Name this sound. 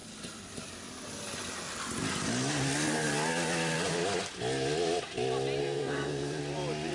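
motorcycle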